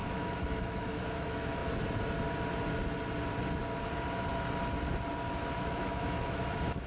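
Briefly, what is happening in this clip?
John Deere tractor's diesel engine running steadily under load, pulling a disc mower through standing grass, heard from the operator's seat.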